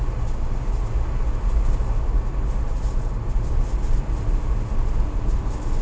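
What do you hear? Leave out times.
Car driving slowly along a narrow road, heard through a dashboard camera inside: a steady low rumble of engine and tyres.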